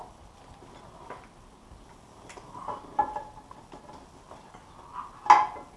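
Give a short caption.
Light, scattered metallic clinks and taps from a shorty exhaust header and its gasket being worked into place against the engine.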